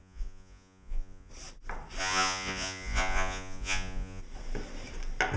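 Webbing being threaded by hand through a side-release buckle: the strap slides and rubs through the buckle's slots, with scattered short clicks and rustles of handling.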